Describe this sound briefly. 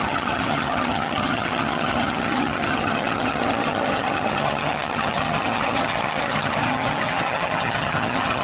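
Blue Bird school bus engine running at low speed, a steady hum with an even note, as the bus is slowly maneuvered.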